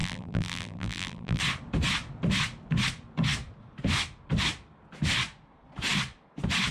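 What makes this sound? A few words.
broom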